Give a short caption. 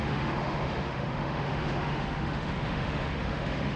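A container freight train's wagons rolling along the track: a steady rail rumble with wheel clatter.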